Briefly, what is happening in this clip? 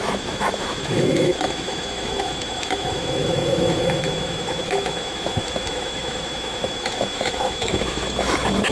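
Underwater sound heard through a dive camera's housing: scattered crackling clicks over a steady hiss, with muffled rushes of divers' breathing and exhaust bubbles now and then.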